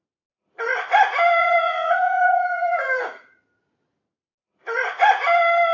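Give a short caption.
Rooster crowing alarm.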